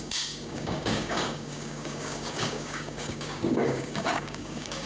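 Handling noises: a sharp click just after the start, then rustling swishes, the loudest near 4 seconds, and a few light clicks near the end, as goalie gear is handled.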